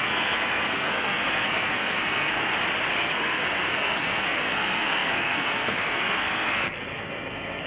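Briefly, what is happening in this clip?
A loud, steady rushing noise like fast-running water, with no engine or voice standing out.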